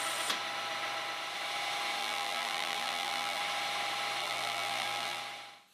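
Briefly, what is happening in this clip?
Metal lathe running while a carbide-insert turning tool cuts a brass workpiece: a steady machine whine under the cutting noise.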